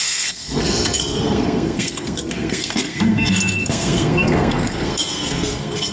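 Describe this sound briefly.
Automatic nut spot welding machine cycling: air hisses, sharp clicks and clinks of nuts and steel brackets.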